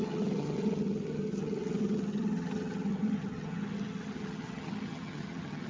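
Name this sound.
engine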